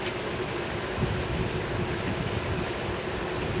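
Steady outdoor background noise: a low, uneven rumble under a faint hiss.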